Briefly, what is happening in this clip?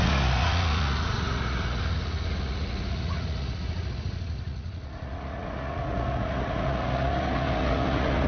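Side-by-side buggy engine running as it is driven, its note rising and falling with the throttle.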